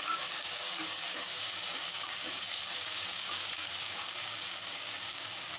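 Sliced onions sizzling in hot sesame oil in an aluminium pressure pan, stirred with a steel ladle that clicks and scrapes against the pot now and then.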